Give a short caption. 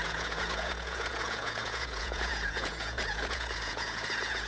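Small unmanned ground vehicle's drive running steadily, a continuous mechanical hum with a hiss over it.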